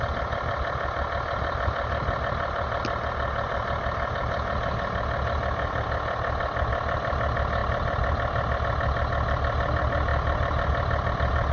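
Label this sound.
diesel engine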